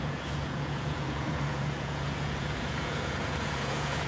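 Steady low engine hum under an even background noise, growing slightly louder toward the end.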